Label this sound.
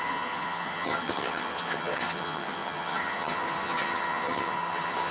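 stepper motor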